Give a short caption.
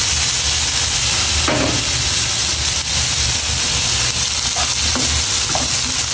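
Prawns, onion and green chilies sizzling as they stir-fry in a non-stick pan, with a spatula scraping and now and then tapping against the pan.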